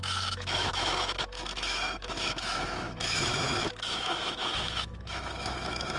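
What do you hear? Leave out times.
Wood lathe spinning a claret ash bowl blank while a turning tool scrapes and rubs across the wood in repeated passes, with short breaks where the tool lifts off. The lathe motor hums low underneath.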